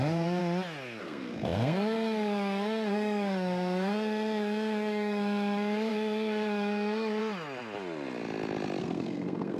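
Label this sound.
chainsaw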